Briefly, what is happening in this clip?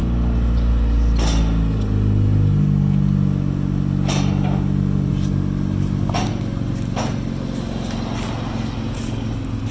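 A 2010 Honda Fit B-Spec race car's four-cylinder engine idling steadily, while steel loading ramps clank sharply a few times as they are set against a trailer. Later the engine revs up and down as the car is driven up the ramps onto the trailer.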